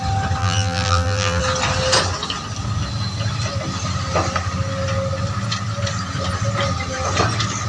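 Diesel engines of a hydraulic excavator and a dump truck running with a steady low rumble as the excavator raises its boom, with a thin steady whine and a few sharp knocks.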